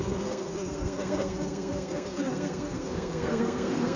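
Honeybees buzzing in flight around the entrance of a wooden hive. Several overlapping wingbeat hums waver up and down in pitch.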